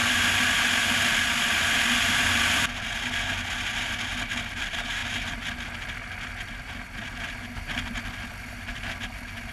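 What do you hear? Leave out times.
Piper Cherokee's engine and propeller running at low power with wind rush across an outside-mounted microphone, through touchdown, rollout and taxi.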